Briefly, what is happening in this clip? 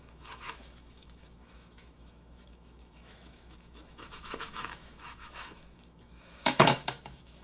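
Chef's knife slicing through a seared duck breast on a plastic cutting board, scraping and crunching through the crisp skin and knocking on the board.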